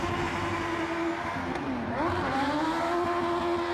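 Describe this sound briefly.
Stunt car's engine held at high revs as the car spins donuts, with tyres squealing and spinning on the asphalt.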